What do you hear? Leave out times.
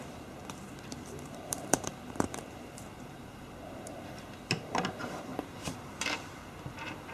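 Lego Technic plastic parts clicking and rattling as they are handled and snapped together, in scattered sharp clicks.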